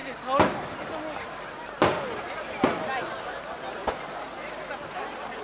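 Aerial firework shells bursting: about four sharp bangs, the loudest a little after the start and about two seconds in, the last one fainter.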